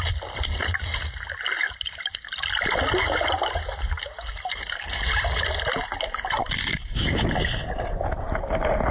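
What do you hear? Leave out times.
Water sloshing and gurgling close to the microphone.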